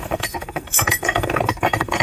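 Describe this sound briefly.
Ratchet wrench with a 13 mm socket being worked back and forth to loosen a tight bolt.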